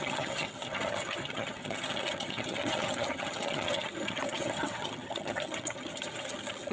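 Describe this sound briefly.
Large pot of chopped pig feed boiling over a wood fire and stirred with a wooden spoon: a steady hiss of cooking, with a few sharp knocks of the spoon and pot.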